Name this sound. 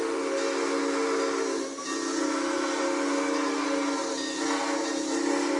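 steam whistle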